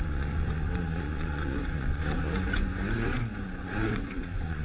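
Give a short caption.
Ski-Doo Freeride 800 snowmobile's two-stroke engine running hard under throttle on a hill climb.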